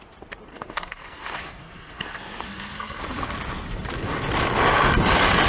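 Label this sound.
skis on snow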